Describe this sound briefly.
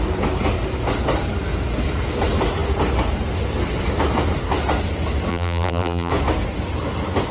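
JR West 207 series electric train departing and accelerating past, its low running rumble building up with a faint rising motor whine and wheels clattering over rail joints and points.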